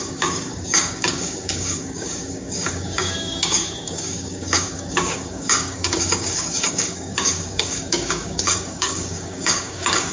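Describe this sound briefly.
A metal spoon stirring fenugreek, mustard and cumin seeds as they dry-roast in a small steel pan.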